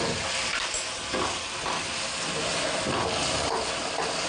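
Sliced bell peppers sizzling as they are stir-fried in a pan, with a spatula scraping and tapping against the pan at irregular intervals.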